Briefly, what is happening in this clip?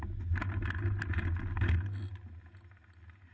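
Low rumbling and rattling from a camera in its housing on a bicycle seat post, with wind on the microphone, as the bike is moved and tilted.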